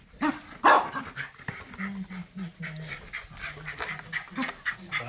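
Small dog giving two short barks, then panting rapidly, about three or four breaths a second, while it plays with a ball.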